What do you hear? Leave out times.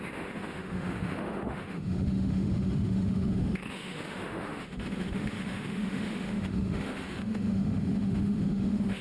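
Tricopter's electric motors and propellers droning steadily, heard from the onboard camera with heavy wind rush on the microphone.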